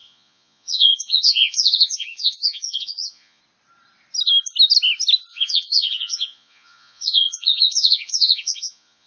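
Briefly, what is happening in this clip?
Japanese white-eye singing.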